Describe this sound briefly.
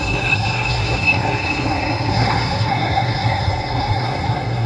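South Bend 9-inch lathe running slowly while a grooving tool cuts a shallow face groove in a metal faceplate.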